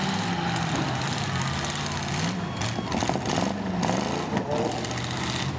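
Demolition derby cars' engines running hard and revving up and down as the cars shove against each other, with a few short knocks in the middle.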